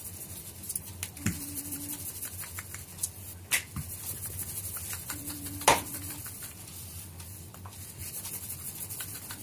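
Rolling pin rolling samosa dough out on a stone rolling board: a faint rubbing, with a few soft knocks as the pin is moved.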